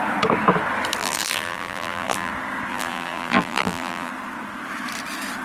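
Knife scoring and prying open a pomegranate, the tough rind cracking and the blade scraping. A cluster of short cracks and scrapes comes in the first second and a half, and two louder cracks about three and a half seconds in.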